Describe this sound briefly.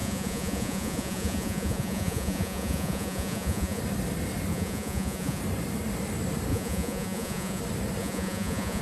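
Steady, loud whir of coffee roasting plant machinery: fans and blowers running air through the roaster's ducts and pipes.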